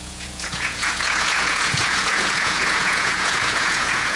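Audience applauding, building up within the first second and then holding steady.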